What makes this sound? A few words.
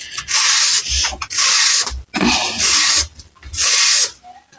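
knife cutting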